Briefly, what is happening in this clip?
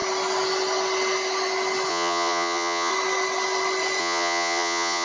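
An electric power-tool motor running steadily, an even airy whir with a constant hum, the same throughout.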